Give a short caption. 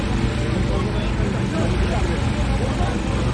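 Steady low engine drone with indistinct voices of people milling about.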